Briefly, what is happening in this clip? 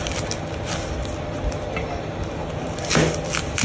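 Kitchen knife cutting through a red onion and knocking on a plastic cutting board.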